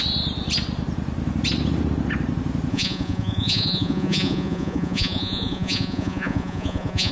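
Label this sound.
songbird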